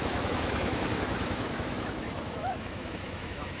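Steady rushing and splashing of water through sandy slurry at a tin-mining pit, a little louder in the first two seconds.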